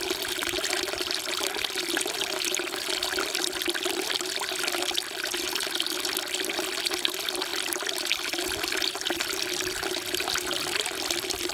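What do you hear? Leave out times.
Water falling steadily into a temple water trough, a continuous even splashing and trickling.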